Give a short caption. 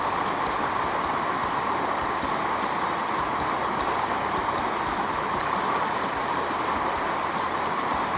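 River water rushing over a shallow stony riffle.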